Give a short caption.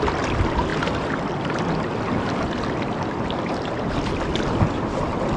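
Swift river current rushing steadily past, with a few faint ticks scattered through it.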